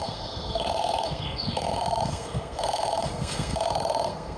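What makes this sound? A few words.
crossing bell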